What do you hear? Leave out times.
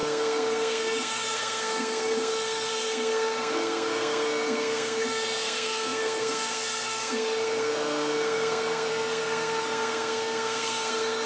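PhlatPrinter MKII CNC foam cutter running a cut: the cutting spindle gives a steady whine over a hiss, while the stepper motors hum at pitches that keep changing as the foam sheet is fed back and forth.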